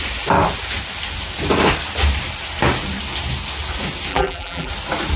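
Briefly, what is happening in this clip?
Lamb ribs, onions and peppers sizzling in a frying pan, with a metal spoon stirring them.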